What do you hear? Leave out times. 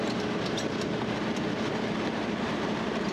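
Diesel engine of a tracked mobile screening plant running steadily as the machine crawls on its tracks.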